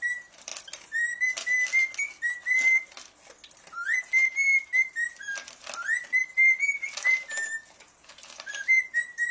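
Cockatiel whistling a tune in three repeated phrases of gliding notes, over the crunching of a dog chewing dry kibble.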